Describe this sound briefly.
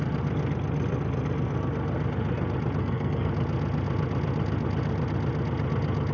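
Vehicle engine idling steadily, heard from inside the cab.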